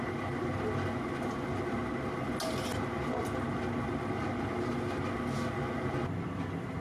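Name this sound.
ladle and bowl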